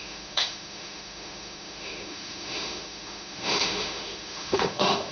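A USB plug clicking into a white wall charger, one sharp plastic click about half a second in. Later, soft handling noise and a few light clicks as the flat rubbery charging cable is unwound.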